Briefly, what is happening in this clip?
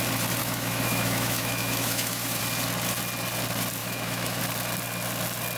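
Mini excavator engine running steadily while its hydraulic Raptor EX-30 flail mower head spins, cutting and mulching roadside grass and weeds.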